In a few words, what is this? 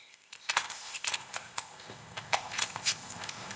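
cordless ratchet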